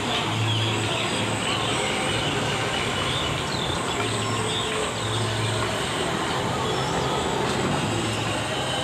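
Steady outdoor background noise, a low rumble that swells and fades under a faint even hiss.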